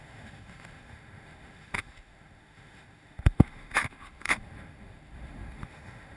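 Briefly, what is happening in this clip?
Wind and sea noise around a moving inflatable boat, a steady rushing haze.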